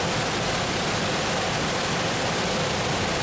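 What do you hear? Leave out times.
Rainwater pouring in a steady stream from an inlet channel into a berkeh, a traditional round water cistern, splashing onto the water below as the reservoir fills.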